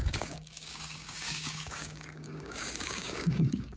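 Plastic bubble wrap crinkling and rustling as it is handled, after a sharp knock just after the start.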